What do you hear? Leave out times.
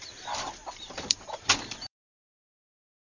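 Chickens clucking softly among a few clicks and knocks.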